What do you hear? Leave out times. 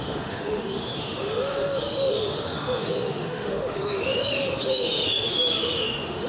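Woodland birdsong chorus.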